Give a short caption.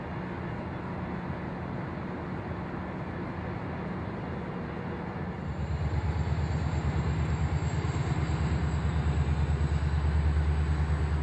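Metrolink diesel locomotive running steadily at standstill, a low, even engine rumble.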